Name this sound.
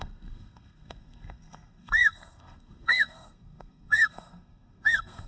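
rubber chicken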